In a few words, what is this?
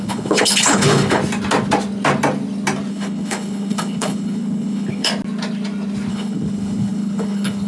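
drill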